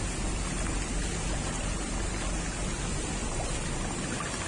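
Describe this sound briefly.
Steady trickling and splashing of pond water stirred by a crowd of feeding Nile tilapia, with a few small, sharp splashes scattered through it.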